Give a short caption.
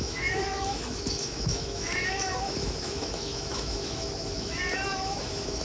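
Kitten mewing.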